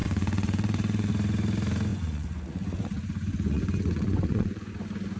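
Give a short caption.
Custom Yamaha SR400's single-cylinder four-stroke engine running under way as the bike is ridden, a steady pulsing exhaust note. Its loudness and pitch jump abruptly at several points.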